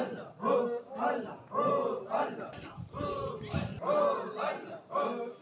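A crowd of men chanting loudly in unison, a short phrase repeated in a steady rhythm about twice a second.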